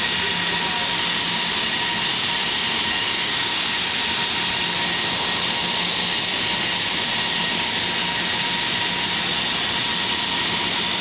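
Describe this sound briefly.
Jet engines of a four-engined airliner running at taxi power: a steady, loud, high whine with several held tones over a rushing noise.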